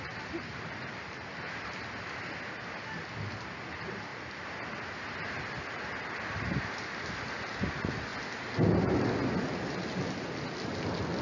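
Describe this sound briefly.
Steady heavy rain that begins suddenly.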